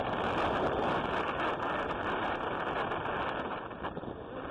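Strong wind buffeting a phone's microphone: a loud, steady rushing noise that eases slightly near the end.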